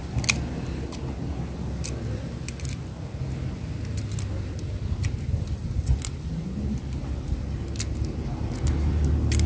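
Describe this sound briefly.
Boiled eggs being cracked and peeled by hand: scattered small clicks and crackles of breaking shell.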